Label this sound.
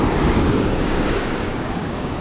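ocean surf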